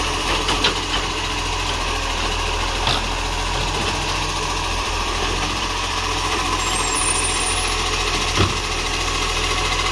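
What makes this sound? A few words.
garbage truck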